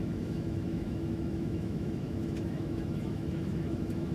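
Inside the cabin of a Boeing 737-700 with its CFM56-7B engines idling while the aircraft holds on the ground: a constant low rumble with a steady droning tone.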